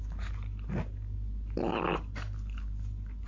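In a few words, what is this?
dog burp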